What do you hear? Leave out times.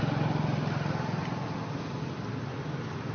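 Traffic noise.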